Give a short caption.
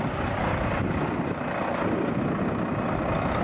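A Volvo FH 480 truck's diesel engine, a 13-litre straight-six, and tyres as the tractor unit and box trailer drive slowly past, a steady rumble.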